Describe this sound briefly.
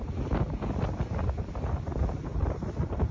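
Wind buffeting the microphone over the rush and splash of water from a boat under way at speed.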